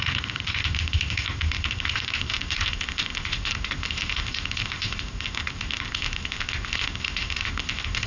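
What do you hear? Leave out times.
Continuous typing on a gasket-mounted Boop65 65% mechanical keyboard with Gateron Black Ink V2 linear switches and Durock V2 stabilizers, its case filled with poly-fill instead of case foam.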